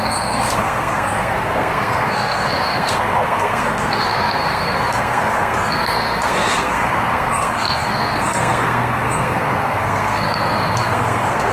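Short, high-pitched bird peeps repeating irregularly every second or two over a faint, steady hiss.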